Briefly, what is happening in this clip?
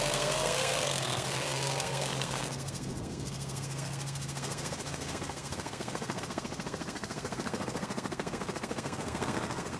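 Trophy-truck engines running hard at racing speed.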